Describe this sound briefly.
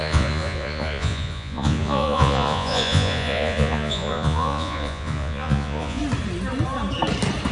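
A basketball bouncing on a gym floor, dribbled over and over in a run of sharp thuds, with brief sneaker squeaks on the court.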